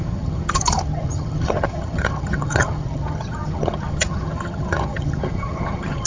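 Close-miked chewing of crunchy fruit, with sharp crunches scattered through it: the loudest about a second in and near the end. A steady low hum sits underneath.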